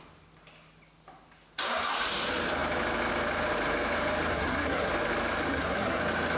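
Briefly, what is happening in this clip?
A few knocks and clunks.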